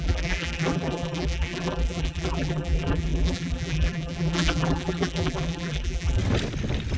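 Wind rushing over the microphone of a rider-mounted camera as a mountain bike rides fast down a dirt singletrack, with the bike rattling and clattering over bumps and roots.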